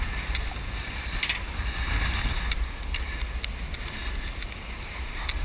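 Wind buffeting the microphone as a low, steady rumble, with scattered light clicks and knocks from climbing up the sailboat mast's metal steps.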